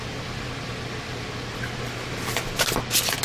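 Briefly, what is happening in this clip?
A deck of tarot cards being shuffled by hand.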